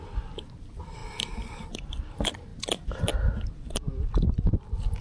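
Irregular clicks, taps and scuffs from handling a freshly caught trevally, over a steady low rumble.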